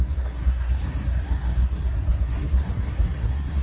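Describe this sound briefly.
Freight train of boxcars and refrigerated boxcars rolling past, a steady rumble of steel wheels on the rails.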